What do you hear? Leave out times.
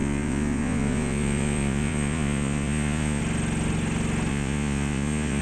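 Thai-made SH15000 9 kVA generator's engine running steadily.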